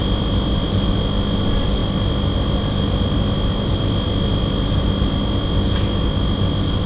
Kaunas, Lithuania, botanical garden greenhouse
Inside the Kaunas Botanical Garden's greenhouse. Some air/water pump working.